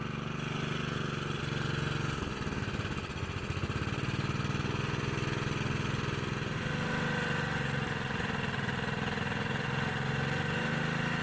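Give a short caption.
Small GEET-fitted slave engine running steadily.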